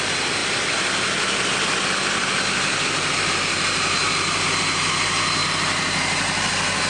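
A 2008 Chevrolet Silverado 2500HD's LMM Duramax 6.6-litre V8 turbodiesel idling steadily, with its emissions equipment deleted.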